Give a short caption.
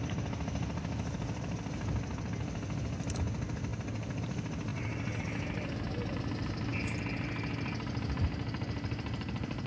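A boat engine running steadily, with a rapid chugging pulse.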